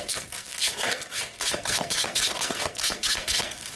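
A deck of tarot cards shuffled by hand: a quick, uneven run of crisp card clicks and slaps.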